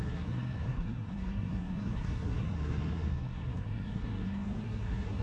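Steady drone of a semi-truck's diesel engine and road noise, heard inside the cab while driving, with a low hum whose pitch wavers slightly.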